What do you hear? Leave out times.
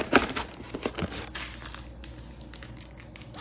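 Plastic toy animal figures knocking and rustling against each other as a hand rummages through a box of them.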